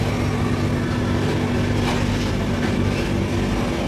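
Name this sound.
room hum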